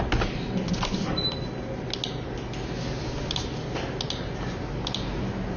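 Computer keyboard keys tapped in short, scattered runs with pauses between them, a few clicks at a time.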